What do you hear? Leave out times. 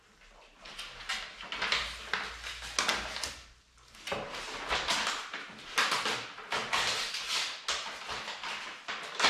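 Close-up sniffing and paper rustling as a golden retriever noses at a magazine held in a person's hands, heard as irregular bursts of noise.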